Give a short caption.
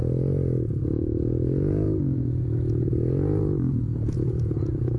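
Kawasaki KLX110 pit bike's single-cylinder four-stroke engine being ridden hard, its pitch rising and falling many times as the throttle is worked.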